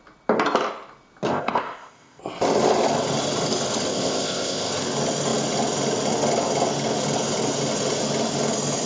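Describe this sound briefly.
A few clicks and knocks as a stack of plywood discs is fitted into a drill press chuck.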